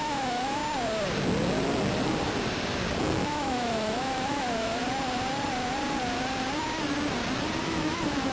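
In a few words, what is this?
drone motors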